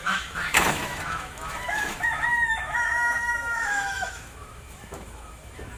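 A rooster crowing once, a single long crow starting about one and a half seconds in and lasting about two and a half seconds. A sharp knock comes about half a second in.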